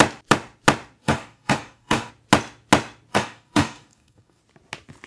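Hammer tapping a metal snap-button setting tool about eleven times, roughly two and a half strikes a second, each a short ringing tap, stopping about three and a half seconds in; a few faint handling sounds follow. The taps clinch the socket half of a press stud through a parka's fabric.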